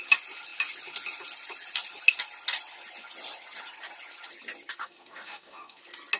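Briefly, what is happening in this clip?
Stirring utensil knocking and scraping against a stainless steel frying pan while garlic and onions are sautéed, in irregular sharp clicks that ring briefly. A light sizzle of frying runs underneath and grows stronger at times.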